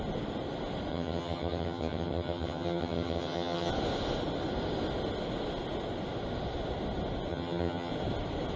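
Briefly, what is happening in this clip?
Ocean surf breaking and washing over a rock shelf, a steady rushing with wind buffeting the microphone.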